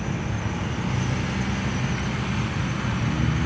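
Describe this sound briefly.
Off-road 4x4 engines working at low speed on a steep climb.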